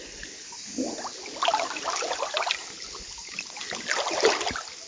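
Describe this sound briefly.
Pond water sloshing and swishing around a man's legs as he wades thigh-deep with a wet cast net, in irregular strokes.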